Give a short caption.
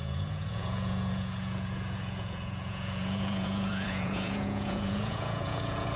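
Pickup truck engine revved hard while stuck in snow.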